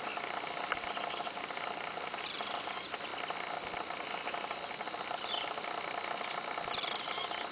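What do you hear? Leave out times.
Steady, high-pitched insect chorus.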